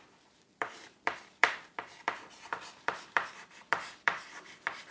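Chalk writing on a chalkboard: a quick, uneven run of short taps and scrapes, about three a second, as a word is written out.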